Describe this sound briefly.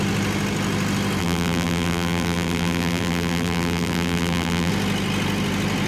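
John Deere 450 crawler dozer's diesel engine idling steadily.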